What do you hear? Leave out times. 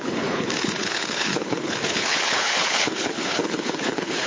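Aerial fireworks display: a dense, continuous barrage of shell bursts and crackling stars.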